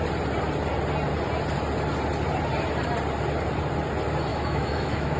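Industrial brush-roller potato washing machine running: a steady motor hum under a constant noise of water spraying and potatoes tumbling over the soft-bristle rollers.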